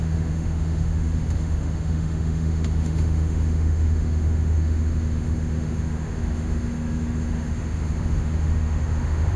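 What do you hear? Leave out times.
Outdoor background: a steady low hum.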